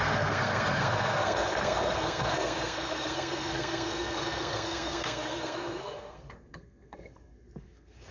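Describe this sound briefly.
Niche Zero single-dose conical-burr grinder grinding a 15.8 g dose of coffee beans.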